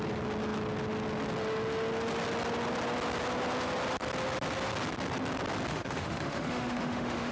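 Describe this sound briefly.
Motorcycle engine pulling hard in a high gear at full speed.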